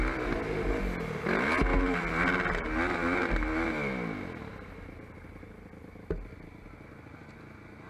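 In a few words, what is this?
ATV engine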